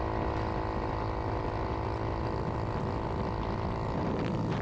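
80cc GY6 big-bore scooter engine running steadily at full throttle at about 43 mph, with wind rumbling on the microphone. Near the end the steady engine note breaks up and fades.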